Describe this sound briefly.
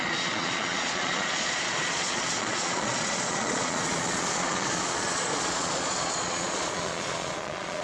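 An easyJet Airbus A319's twin jet engines on final approach and landing, passing close: a loud, steady jet rumble with a high fan whine that slowly falls in pitch.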